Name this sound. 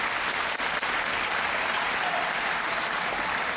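audience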